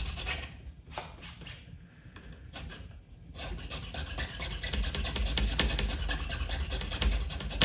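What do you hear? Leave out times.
Hand file rasping back and forth along the edge of a plastic dash gauge bezel, shaping the cut edge to fit. The strokes run on steadily with several brief pauses.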